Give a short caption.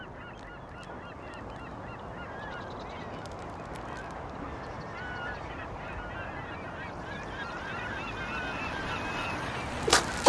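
A flock of geese honking, many short repeated calls over a steady outdoor background noise.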